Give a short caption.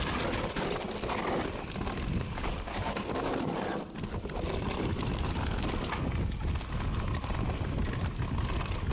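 Mountain bike descending fast on a rocky dirt trail: tyres rumbling and crunching over stones and roots, the bike rattling with irregular knocks over bumps, and wind buffeting the microphone.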